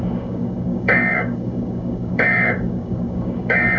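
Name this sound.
EAS tones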